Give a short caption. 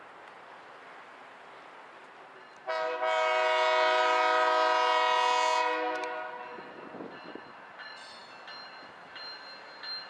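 Knoxville Locomotive Works SE15B diesel switcher sounding one long chord blast on its horn.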